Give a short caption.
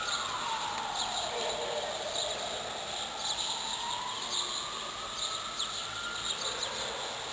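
A siren wailing.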